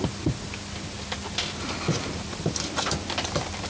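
Light, irregular clicks and taps of multimeter test probes and a small circuit board being handled and shifted into place.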